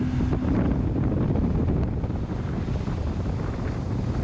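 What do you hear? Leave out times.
Yamaha 115 outboard motor running steadily at speed, with wind buffeting the microphone and water rushing past the hull.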